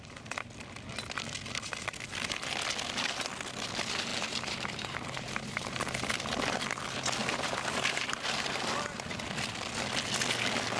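Marathon speed skates' blades scraping and rasping over poor natural lake ice as a group of skaters strokes past, the crackling growing louder as they come near. A steady low hum runs underneath.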